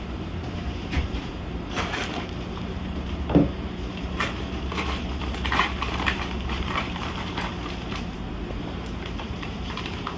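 Paper bag rustling and scattered light knocks and clicks as cornmeal is shaken from a paper bag into a small mesh sieve, with one sharper knock about 3.5 s in.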